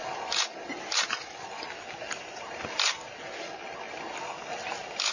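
Porcupine rattling its raised quills in about five short, dry bursts over a steady background hiss, the defensive warning a porcupine gives a predator.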